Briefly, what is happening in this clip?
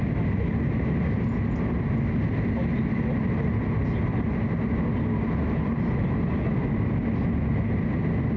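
Steady running noise inside the passenger cabin of a Hokuriku Shinkansen train: an even low rumble and hiss with a faint, constant high tone above it.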